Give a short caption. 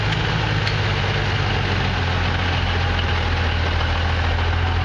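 Diesel engines of military trucks driving slowly past in a line: an M1009 CUCV Blazer.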